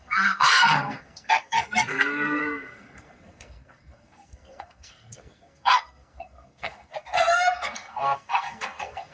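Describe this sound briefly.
Domestic geese honking.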